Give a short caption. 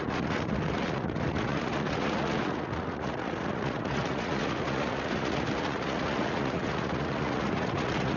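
Strong wind buffeting the microphone, a steady loud rumbling noise.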